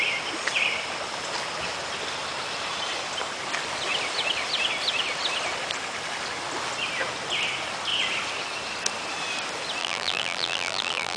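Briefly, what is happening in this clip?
Steady rush of a storm-swollen creek in flood, with a thin high steady whine over it and clusters of short, high chirping calls now and then.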